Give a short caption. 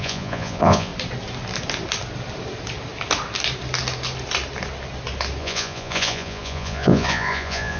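Plastic sweet wrappers crinkling as they are handled and cut open with scissors. There are many small crackles and a few sharp clicks.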